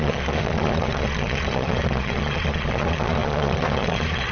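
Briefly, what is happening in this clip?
Old farm tractor engine running steadily under load as it pulls a plow through the field.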